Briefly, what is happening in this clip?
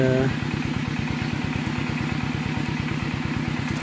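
A small engine idling steadily, with an even, rapid low pulse.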